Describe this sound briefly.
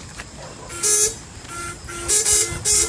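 Electric fishing shocker zapping through pole electrodes dipped in the water: five short, harsh buzzes.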